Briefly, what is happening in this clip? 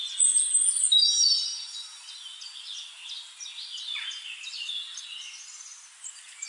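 Songbirds singing.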